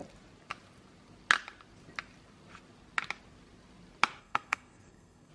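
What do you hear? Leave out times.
A spoon clinking and tapping irregularly against a small ceramic dish and a plastic tub while scooping out a chopped onion-garlic paste, about a dozen sharp clinks.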